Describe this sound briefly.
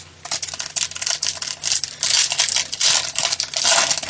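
A foil trading-card pack wrapper is crinkled and torn open by hand.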